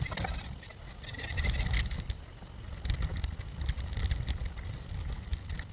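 A race car being towed across grass: uneven low rumbling and bumping from the car rolling without its engine running, swelling twice, with one sharp knock under half a second in.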